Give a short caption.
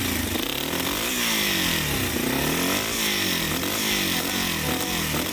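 Yamaha Serow 225's air-cooled single-cylinder four-stroke engine running through a loud Supertrapp aftermarket muffler.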